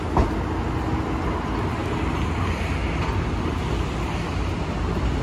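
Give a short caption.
Hiroshima Electric Railway streetcars running on street track amid city traffic: a rumble of wheels and motors.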